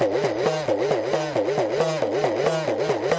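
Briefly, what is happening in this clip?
Udukkai, the hand-held hourglass drum, played solo: a fast, even run of strokes whose pitch swoops up and down as the lacing is squeezed and released.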